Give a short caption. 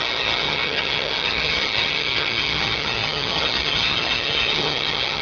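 Small 1909 saddle-tank industrial steam locomotive drawing its train away along the track, with a steady hiss of steam.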